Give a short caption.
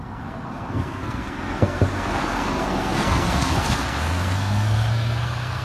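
A pickup truck driving past on the road.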